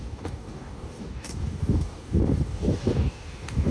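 Footsteps on a hard outdoor walkway, a few steps about two a second, starting about two seconds in, over a low rumble.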